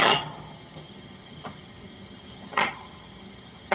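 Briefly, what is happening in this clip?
Metal hand tools clanking against each other and the workbench as a speed wrench and sockets are handled.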